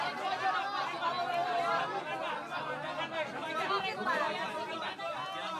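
A crowd of people talking over one another: dense, overlapping chatter.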